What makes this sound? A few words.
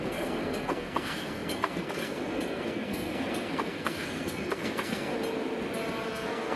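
level crossing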